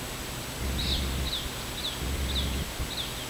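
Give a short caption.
A small bird calling: a few faint high chirps.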